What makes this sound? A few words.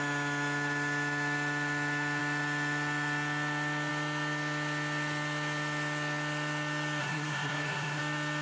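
leaf blower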